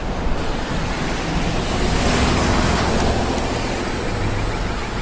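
A vehicle passing close by on the street, its tyre and engine noise swelling to a peak about halfway through and then fading, over a steady wind rumble on the microphone.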